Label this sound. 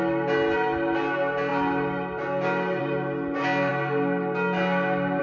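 church bell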